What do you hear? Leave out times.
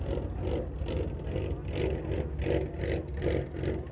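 A car engine running, with people talking nearby.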